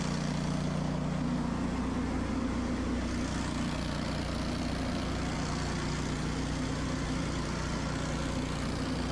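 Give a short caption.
Steady engine drone from a Batco belt conveyor's engine running under load while it loads corn into a semi trailer, with a grain dryer running nearby.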